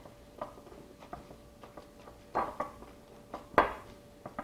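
Soft scattered taps and knocks of a hand packing shredded zucchini down into a glass measuring cup, with two louder knocks, the bigger one a little before the end.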